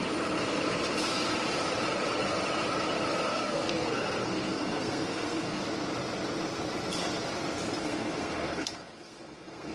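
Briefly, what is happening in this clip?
Milling machine running, its spiral end mill side-milling a hexagon flat on a metal fitting: steady machining noise with a high whine over the motor.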